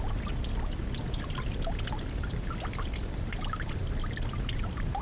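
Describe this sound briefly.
Water trickling steadily, with many small irregular drips and splashes.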